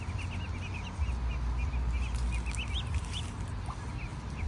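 A brood of ducklings peeping nonstop, many short high peeps overlapping in quick succession. A low rumble runs underneath, stronger from about one and a half seconds in.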